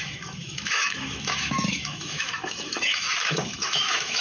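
A bare hand mixing wet prawns, spice paste and flour in a steel bowl: irregular wet squelches and smacks, with light clinks against the metal.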